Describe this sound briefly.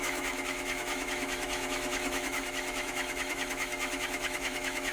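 Table saw running and cutting plywood on a crosscut sled. After a brief gap, a drill press turns an adjustable circle cutter through plywood: a steady motor hum with fast, even chatter from the cutter.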